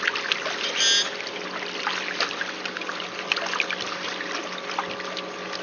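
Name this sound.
water lapping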